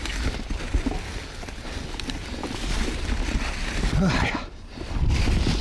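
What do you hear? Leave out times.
Santa Cruz Hightower LT mountain bike rolling over dry fallen leaves on a dirt trail: a steady rustle and rumble from the tyres, with scattered clicks and knocks from the bike.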